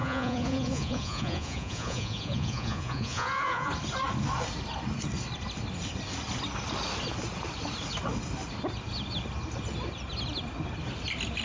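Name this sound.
rooster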